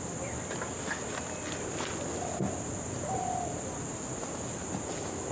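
Steady high-pitched drone of insects in the forest, with a second, higher insect drone joining about four seconds in. A faint knock and a couple of brief faint calls come near the middle.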